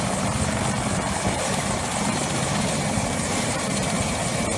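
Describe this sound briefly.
Light helicopter running on the ground with its main rotor turning: a steady rotor chop and engine noise, with a thin steady high whine over it.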